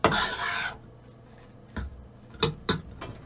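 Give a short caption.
Spoon clinking and scraping against a bowl as rice is mixed and eaten, in scattered sharp clinks with a few longer scrapes.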